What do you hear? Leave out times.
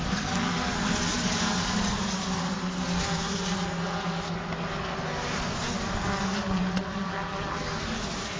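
A pack of touring race cars running at full throttle past the trackside barrier.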